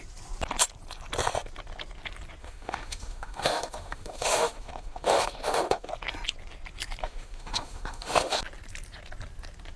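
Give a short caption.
Close-miked eating.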